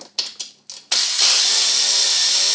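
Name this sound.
air ratchet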